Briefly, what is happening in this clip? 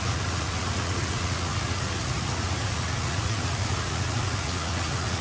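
Steady low hum under a constant rush of water, from a koi pond's pump and filtration system running.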